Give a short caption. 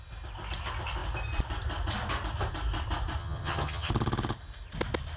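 HPA airsoft light machine gun (Polarstar-powered Stoner 96) firing full-auto bursts.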